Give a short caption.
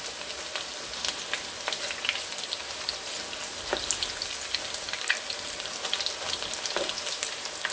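Batter-coated spring greens deep-frying in hot oil: a steady sizzle with scattered crackles and a few louder pops.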